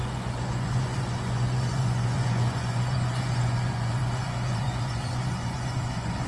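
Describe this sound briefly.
New Holland 8060 combine harvester running steadily while harvesting rice, a deep engine drone throughout.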